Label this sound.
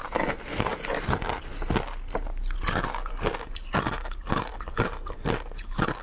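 ice chewing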